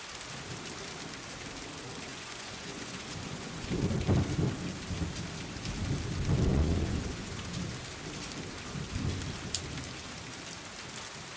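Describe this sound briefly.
Steady rain falling.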